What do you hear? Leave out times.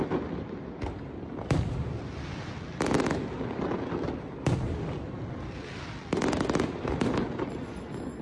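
Aerial fireworks display.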